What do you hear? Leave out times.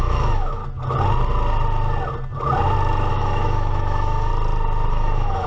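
Longarm quilting machine stitching through a quilt.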